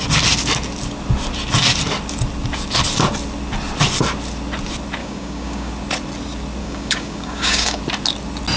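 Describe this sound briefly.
A chef's knife slices through a roasted sweet potato and sausages on a wooden cutting board, the blade knocking the board in irregular taps.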